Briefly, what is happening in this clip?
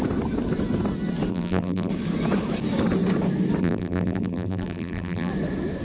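Steel B&M wing coaster train running along its track at speed: a loud rolling rumble from the wheels, with wind buffeting the microphone.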